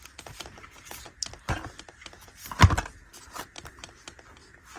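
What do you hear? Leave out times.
Hands handling and tapping makeup items and packaging: an ornate plastic eyeshadow palette, a spool of lace trim and a glossy card. Scattered taps, clicks, scratches and rustles.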